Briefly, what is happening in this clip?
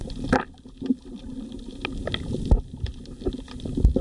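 Muffled, irregular rumbling and gurgling of water heard from below the surface through a waterproof camera housing, with a few sharp clicks.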